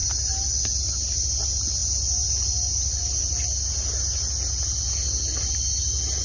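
Steady, high-pitched, unbroken drone of a chorus of insects.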